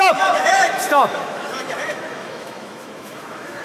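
A loud, drawn-out shout from someone at ringside, lasting about a second near the start and dropping in pitch as it ends, followed by a steady low background hubbub in the hall.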